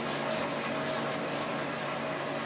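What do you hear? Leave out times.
A small brush scrubbing steel ball bearings from a Shimano Ocea Conquest reel in a plastic box of lighter fluid. It comes in short scratchy strokes, with a few sharp clicks of bearings and plastic.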